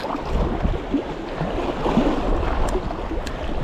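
Wind buffeting the microphone over the wash of sea water around the rocks, with a couple of light clicks near the end.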